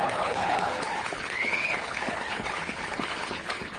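Theatre audience applauding, with voices cheering over the clapping and a high rising whoop about one and a half seconds in; the applause eases a little toward the end.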